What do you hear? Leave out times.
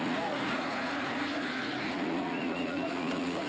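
Enduro motorcycle engines running and revving on a dirt track, several at once, their pitch rising and falling continually as the riders accelerate and back off.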